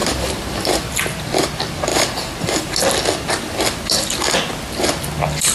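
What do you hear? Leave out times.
Raw red radishes being bitten and chewed.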